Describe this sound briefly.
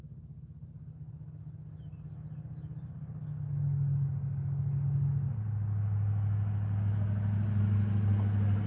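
Pickup truck driving past on the road.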